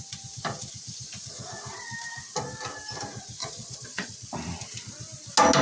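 Chicken and pork chops sizzling on a grill, with chickens calling in the background. A loud, short sound comes near the end.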